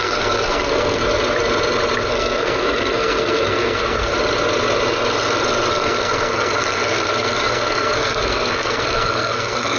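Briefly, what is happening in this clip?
Vertical milling machine running steadily, its spindle turning a spotting drill while holes of a bolt circle are spotted into 4140 steel.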